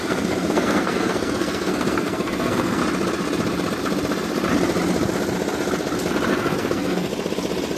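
Engine of a concrete mixing machine running steadily at a constant speed, with a fast, even chugging.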